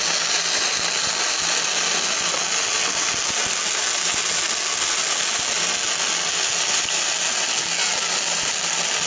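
Burger-patty sandwiches sizzling steadily between the hot plates of a closed Tefal OptiGrill Elite contact grill, with scattered small crackles.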